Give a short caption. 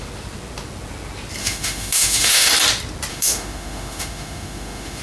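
Small kitchen knife peeling the dry papery skin off an onion.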